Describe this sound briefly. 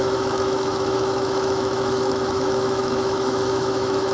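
Milling machine spindle running with a steady whine while a tiny #76 bit in a sensitive drill chuck drills an exhaust hole in a small engine cylinder head.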